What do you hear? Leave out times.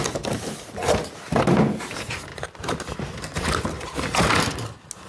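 Cardboard shop-light boxes being handled and opened: irregular scraping, rustling and knocking of cardboard.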